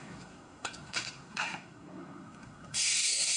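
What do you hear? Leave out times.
Metal case latches snapping open and the lid and contents being handled, a run of sharp clicks and knocks.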